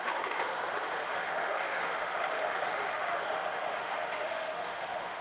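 Niche Zero conical-burr coffee grinder grinding a dose of espresso beans: it is switched on right at the start and then runs with a steady grinding whir.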